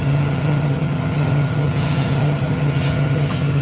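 Steady low background hum, with faint rustles about two and three seconds in.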